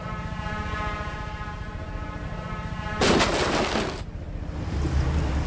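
Drone's propellers humming steadily, then a loud clattering crash about three seconds in as the drone is deliberately crash-landed into the boat, after which the hum stops.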